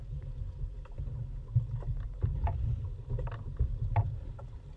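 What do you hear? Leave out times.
Small open fishing boat on a choppy sea: a steady low rumble of wind and water against the hull, with frequent short knocks and splashes as a fish is brought alongside and the handline is worked.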